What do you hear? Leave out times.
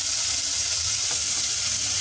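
Chopped tomatoes tipped into hot oil and fried onions in an aluminium pot.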